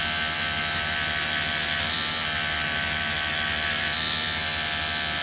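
Pen-style rotary tattoo machine running steadily as its cartridge needle works black ink into the skin, a constant, even hum.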